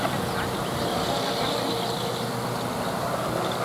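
Steady, low open-air background noise, with a brief faint call right at the start.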